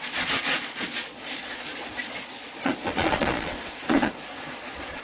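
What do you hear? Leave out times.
Kitchen sponge scrubbing the white enamel top of a gas stove with cleaning powder: a steady rough rubbing, broken by a few light knocks.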